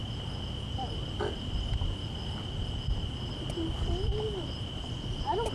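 Insects chirring in the woods: one steady high-pitched drone with a fainter, evenly pulsing note above it.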